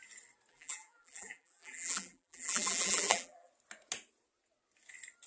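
A sewing machine stitching through velcro tape and fabric in several short runs, the longest about a second long near the middle, with a few sharp clicks after it.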